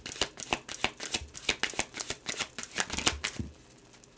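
A tarot deck being shuffled by hand: a quick, uneven run of card riffles and slaps that stops shortly before the end, followed by a single thump at the very end.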